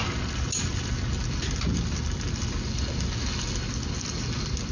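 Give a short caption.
Kitchen handling noises: potato wedges and a glass baking dish being moved about, with clatters and clinks of glass on the oven's wire rack.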